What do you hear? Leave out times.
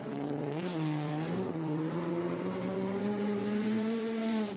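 Turbocharged Subaru WRX STI rallycross car idling steadily.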